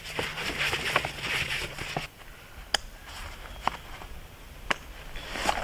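Rustling of a loaded nylon backpack and a folded closed-cell foam sleeping pad as the pad is strapped onto the pack, with three sharp clicks about a second apart in the middle and more rustling as the pack is lifted near the end.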